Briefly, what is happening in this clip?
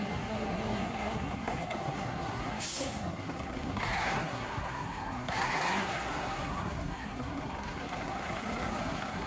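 Semi tractor's diesel engine, apparently a Caterpillar, idling steadily.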